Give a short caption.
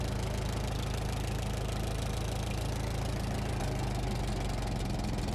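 Farmall M tractor's four-cylinder engine running steadily through its newly fitted muffler.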